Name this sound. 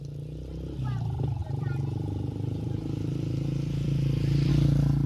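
motorcycle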